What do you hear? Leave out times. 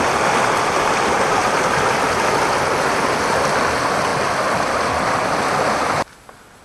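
Rushing river water cascading through channels between boulders and over rock ledges: a steady, full splashing rush.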